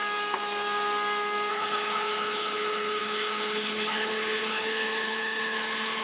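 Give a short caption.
CNC router spindle cutting wood, a steady whine over cutting noise whose pitch drifts slightly up and down with the load.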